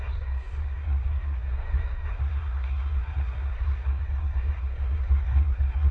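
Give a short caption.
A Scania truck driving at parade pace, heard as a loud steady low rumble. Horns toot over it.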